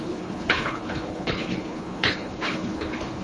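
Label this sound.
keyboard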